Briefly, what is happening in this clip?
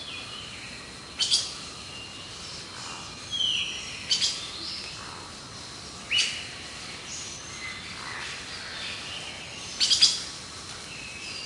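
Wild birds chirping and calling.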